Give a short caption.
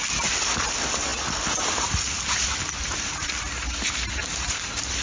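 Footsteps of a person walking a dog on a lead along a woodland path, with rustling and soft knocks from handling the phone.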